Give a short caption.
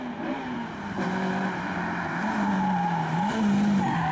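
Renault Clio rally car's engine revving hard through a cone slalom, its pitch climbing and dropping again and again as the driver accelerates, lifts and shifts gear.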